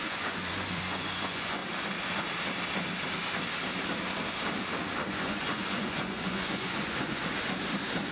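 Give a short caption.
Steam locomotive hauling coaches, with a loud steady hiss of steam escaping low around its cylinders.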